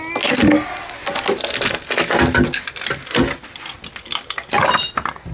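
Irregular knocks, taps and clatter of old wooden shed parts being handled and shifted during demolition, with a quick cluster of knocks about five seconds in.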